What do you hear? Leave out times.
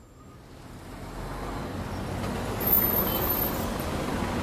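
City street traffic.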